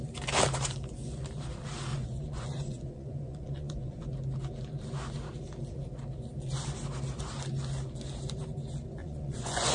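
Thin plastic tablecloth sheets rustling and crinkling faintly as their layers are pulled apart and fluffed out by hand.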